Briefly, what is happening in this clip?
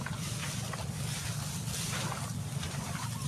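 Footsteps through tall grass, with stalks swishing and brushing against legs and gear, over a steady low hum.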